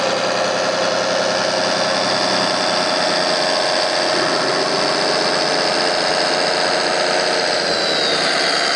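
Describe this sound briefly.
Radio-controlled model trucks driving over gravel with a steady, engine-like mechanical running sound whose pitch slides up and down.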